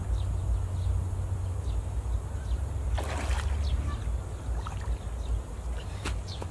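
Shallow canal water sloshing and splashing as rocks are pulled by hand from a stone blockage, with a bigger splash about two and a half seconds in and a sharp knock near the end as a rock is tossed aside. A steady low rumble runs underneath.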